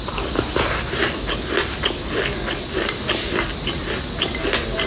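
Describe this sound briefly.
Close-up chewing and crunching of a mouthful of black sesame seeds with passionfruit: a steady, irregular stream of sharp crisp crackles.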